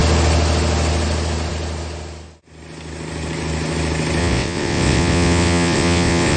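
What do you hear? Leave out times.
Band sawmill machinery running with a steady, loud hum.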